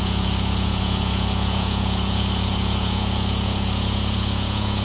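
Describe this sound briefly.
Chainsaw running steadily at a constant pitch as its bar is held cutting into a wall.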